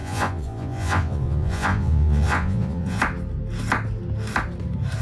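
Kitchen knife slicing galangal root thinly on a wooden chopping board: eight sharp, even chops, about three every two seconds.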